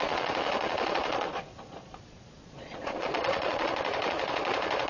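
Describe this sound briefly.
Sewing machine stitching a seam through fabric in three runs of rapid, even stitching, the last one the longest.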